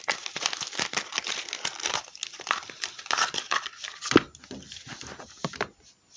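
Plastic wrestling action figures handled and knocked about right at the phone's microphone: dense, irregular rustling and clicking, with one louder knock a little past four seconds in.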